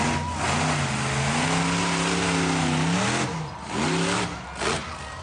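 Monster truck engine revving hard and holding high revs as the truck charges the dirt ramp. The revs drop sharply about three and a half seconds in as it jumps, then it revs up again briefly and gives one short blip.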